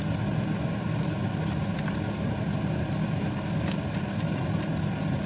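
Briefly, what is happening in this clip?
A steady low hum, with light crackling from ground meat frying in a pan as it is stirred with a wooden spoon.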